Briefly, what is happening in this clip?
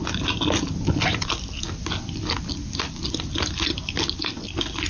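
Close-miked crunching and chewing of sauced fried chicken: the crisp coating cracking as it is torn apart by hand and bitten, with wet chewing, a dense run of crackles with no pause longer than a moment.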